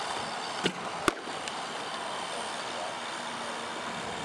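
A softball pitching machine firing a pitch about a second in, followed less than half a second later by the louder, sharper crack of the bat hitting the ball, over steady background noise.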